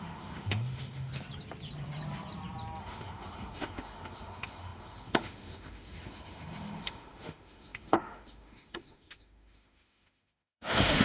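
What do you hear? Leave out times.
Chickens clucking, with a few sharp clicks.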